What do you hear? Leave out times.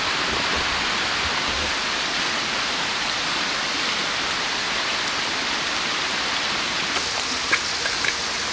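Scattered short scrapes and knocks of a steel trowel working mortar in a wooden trough and of flat stones being set.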